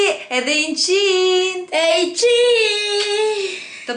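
Voices singing in long held notes, about three of them drawn out for roughly a second each, with shorter notes between.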